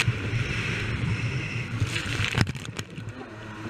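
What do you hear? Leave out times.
Jet ski engine running hard across the water, its note swelling and easing off several times with the throttle.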